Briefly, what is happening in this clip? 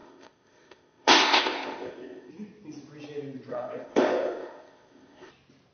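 Voices.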